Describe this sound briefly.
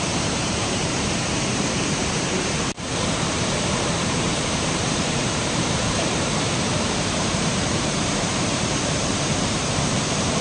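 Waterfall cascading down sloping rock slabs.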